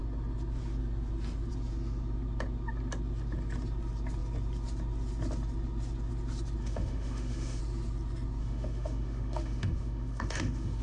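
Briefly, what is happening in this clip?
A steady machine hum runs throughout, with scattered small metallic clicks and taps from hand tools working on copper pipe at a shower valve.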